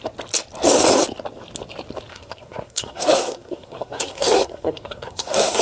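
Potato-starch noodles being slurped up from soup: about four loud slurps a second or so apart, with small wet chewing clicks between them.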